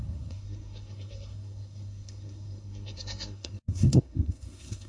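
An animal calling twice, with a pulsing call, over a steady low hum; a loud low knock comes about four seconds in.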